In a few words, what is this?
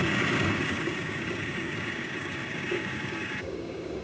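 milling machine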